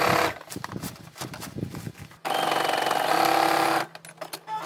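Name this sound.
sewing machine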